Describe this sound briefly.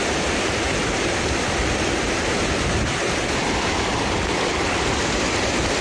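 Steady rushing of river current.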